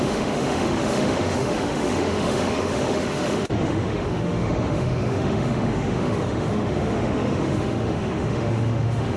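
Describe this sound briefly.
Loud, steady machinery noise of a large container ship's engine spaces at full sea speed.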